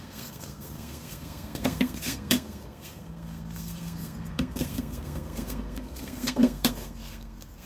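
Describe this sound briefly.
Metal letterbox flaps clacking and rattling open and shut, one after another, as cards are pushed through a bank of apartment mailboxes.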